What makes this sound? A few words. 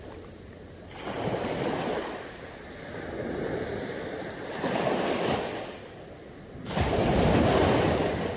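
ocean waves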